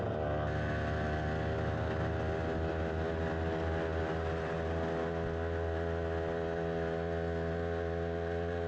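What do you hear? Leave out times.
Yamaha Y110 SS two-stroke motorcycle engine running under way at steady revs.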